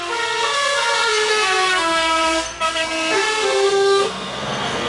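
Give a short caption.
Tow trucks passing in a convoy, sounding their horns.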